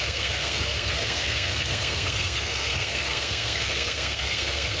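Onions and ground kofta spice mix sizzling steadily in hot oil in a large aluminium pot as a wooden spoon stirs them, over a constant low rumble.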